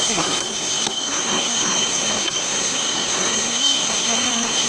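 Rainforest insects droning: a steady, high-pitched chorus held at several fixed pitches, with a few faint clicks.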